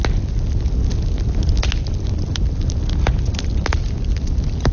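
Wood fire crackling, with sharp pops at irregular intervals over a steady low rumble.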